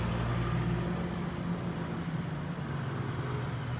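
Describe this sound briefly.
Steady low hum of nearby motor traffic, its pitch shifting as engines idle and pass, with a few sharp clicks.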